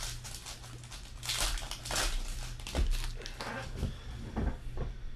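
Foil trading-card pack wrappers crinkling in a series of sharp, irregular rustles as packs are torn open and the cards handled. The rustles thin out near the end.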